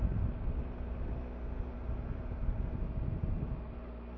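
Triumph Tiger three-cylinder motorcycle engine pulling steadily in first gear up a steep climb, heard over the low rumble of wind on the microphone.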